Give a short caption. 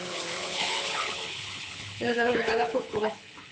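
Whole masala-coated fish sizzling as it fries in hot oil in an aluminium kadai.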